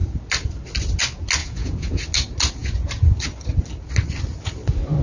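Hand pruning shears snipping repeatedly through the stems of a low leafy hedge as it is trimmed down to an even height: a run of sharp, irregular clicks, about two a second.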